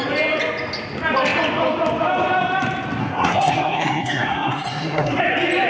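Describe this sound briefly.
Basketball dribbled and bouncing on a hardwood gym floor during live play, with voices of players and spectators calling out throughout, echoing in the gym.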